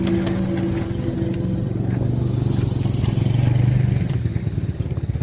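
Vietnamese kite flutes (sáo diều) sounding steady droning tones in the wind, fading out about one and a half seconds in. A low rumble swells and peaks around the middle.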